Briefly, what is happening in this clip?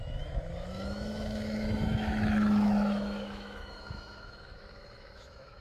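Electric radio-controlled P-47 Thunderbolt model with a two-blade propeller taking off.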